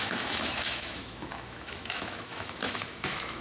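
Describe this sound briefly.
Light taps and clicks of a baby's hands on a plastic seat tray.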